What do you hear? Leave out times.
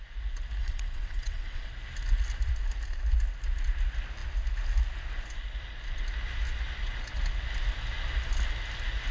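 Downhill mountain bike ridden fast over a loose, rocky trail, heard from a helmet-mounted camera: a steady rush of wind on the microphone with the rattle and crunch of tyres and bike over stones.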